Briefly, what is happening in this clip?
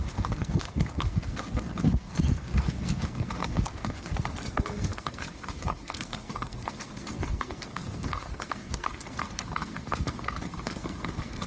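Hooves of several horses walking on wet asphalt, a steady patter of many overlapping clip-clopping hoofbeats.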